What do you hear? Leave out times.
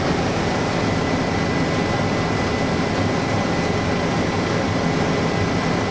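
Helicopter engine and rotor noise heard from inside the cabin in flight: a loud, even drone with a thin, steady high whine over it.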